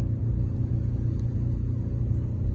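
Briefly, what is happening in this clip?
Steady low rumble with a faint hum in it, unchanging.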